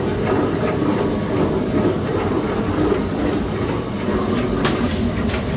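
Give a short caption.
An electric dough-sheeting machine runs steadily, its motor and rollers making a constant mechanical hum.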